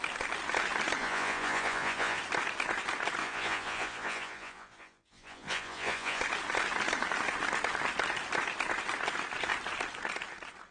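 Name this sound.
applause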